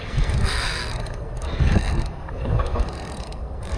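Penn Battle 3000 spinning reel being cranked, its gears whirring, as it reels in a hooked peacock bass under load. Wind rumbles low on the microphone.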